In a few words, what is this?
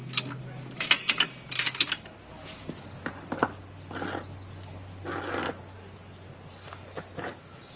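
handling knocks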